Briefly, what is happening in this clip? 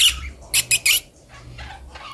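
Several pet budgerigars chattering and warbling.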